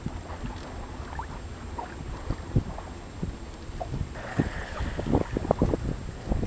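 Wind buffeting the microphone over water splashing and sloshing irregularly along the hull of a sailboat under way under sail.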